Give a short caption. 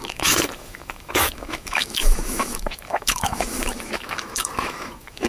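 Bear chewing and crunching food in irregular bites.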